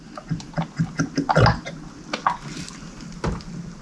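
Light, irregular knocks and clicks from a plastic oil jug and funnel being handled over an engine's oil filler, the loudest knock about one and a half seconds in.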